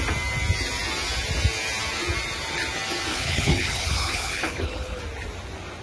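A steady buzz like a small electric motor running, whose hiss drops away about four seconds in, with a few light knocks of sheet metal being handled.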